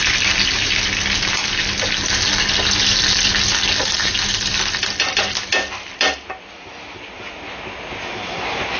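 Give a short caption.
Cherry tomatoes sizzling and crackling in hot oil in a frying pan, with small knocks of a wooden spatula moving them.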